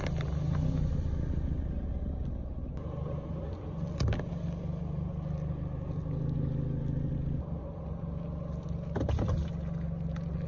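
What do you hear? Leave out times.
Car engine running low and steady as a tyre rolls slowly over objects on asphalt. About half a dozen sharp crunches and cracks come at intervals as things are crushed under the wheel: waffle cones, a drink can, drink cartons.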